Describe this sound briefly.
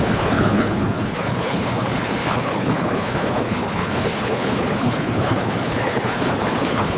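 Outboard engines of passing powerboats running, under a steady rush of wake, chop and wind on the microphone.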